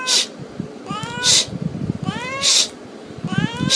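A black-and-white domestic cat meowing four times, about once every 1.2 seconds, each meow a short rising call that ends in a brief breathy rush.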